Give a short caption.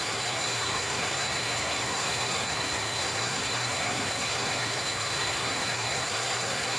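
South Bend 10-inch heavy lathe running under power while the tool takes a turning pass on a taper. It is a steady machine hum with a constant high whine, unchanging throughout.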